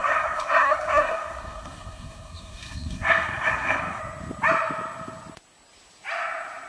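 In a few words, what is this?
dog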